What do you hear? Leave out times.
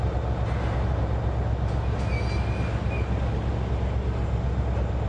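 Tank cars of a freight oil train rolling slowly past, a steady low rumble with scattered clicks of wheels over the rail and a few faint, short wheel squeals.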